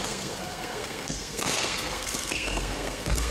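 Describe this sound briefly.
Badminton rally.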